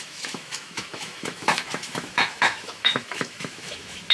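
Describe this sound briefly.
A kitchen knife chopping on a cutting board.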